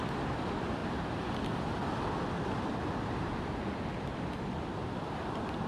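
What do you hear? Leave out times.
Ocean surf breaking and washing up a sandy beach, a steady rushing wash that swells and eases slowly, with wind rumbling on the microphone.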